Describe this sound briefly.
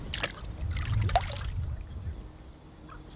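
Water sloshing and splashing around a small inflatable boat as it is launched and moved out onto a lake, with irregular knocks and handling bumps.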